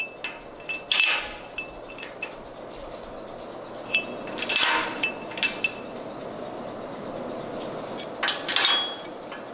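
Steel fixture stops and clamp bolts clinking and knocking against a steel fixture weld table as they are set into its holes: a few ringing metal clinks, the loudest about a second in, around four and a half seconds in and near eight and a half seconds in, over a steady hum.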